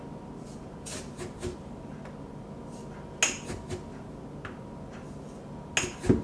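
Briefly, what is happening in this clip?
A plastic measuring cup and sugar canister being handled while sugar is measured out: scattered clinks and knocks.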